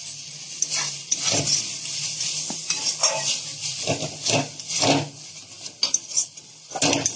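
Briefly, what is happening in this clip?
A metal spatula scraping and clacking against a metal kadai as a thick pea-and-coriander masala is stirred.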